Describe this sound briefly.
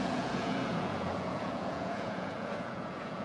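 Road traffic.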